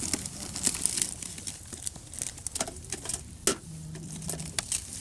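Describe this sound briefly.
Irregular crinkling and rustling with scattered sharp clicks: medicine packets, vials and syringes handled and sorted in an open medicine box.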